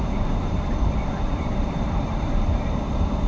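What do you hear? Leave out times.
Steady low rumble on the flight deck of an Airbus A350-900 taxiing at low speed, with faint steady high-pitched tones over it.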